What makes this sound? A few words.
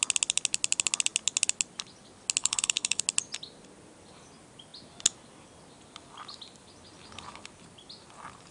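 fishing reel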